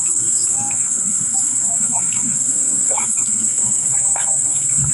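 Steady, high-pitched chorus of insects in grassland, with faint short chirps scattered through it.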